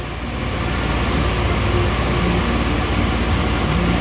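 Dodge Dart driving at about 35 km/h, heard from inside the car: steady engine and road noise, growing a little louder as it gathers speed.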